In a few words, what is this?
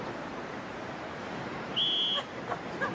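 water splashing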